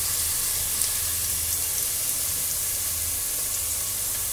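Hot cooking oil sizzling steadily around fried onion slices in a pressure cooker.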